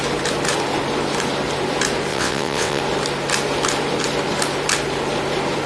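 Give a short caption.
A 3x3 Rubik's Cube being turned by hand.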